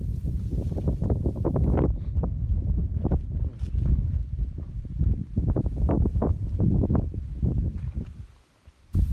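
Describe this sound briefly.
Irregular gusty rumbling on the microphone outdoors, with rustling in dry grass and indistinct voices.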